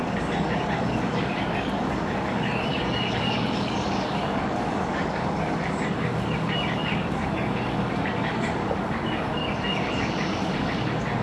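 Great blue heron chicks giving several bursts of rapid clacking calls, each about a second long, over a steady low hum.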